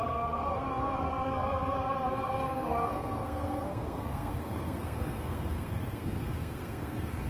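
Muezzin's call to prayer (adhan) over the mosque's loudspeakers: a long held note fades out about three seconds in, and after it a steady low rumble of open-air background noise carries on in the pause between phrases.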